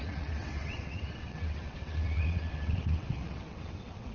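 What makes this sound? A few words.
wind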